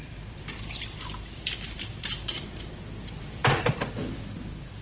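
A drink poured into glasses, with several light clinks of glass and one louder clink a little past halfway.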